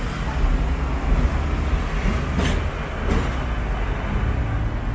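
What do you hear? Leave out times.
Hong Kong double-decker electric tram running along its street rails, heard from on board: a steady low rumble.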